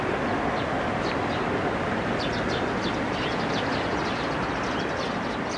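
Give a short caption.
A train's running noise fading steadily as it pulls away into the distance, with small birds chirping over it.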